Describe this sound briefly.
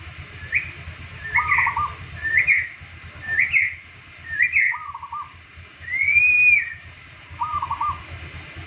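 Caged zebra dove (perkutut) cooing.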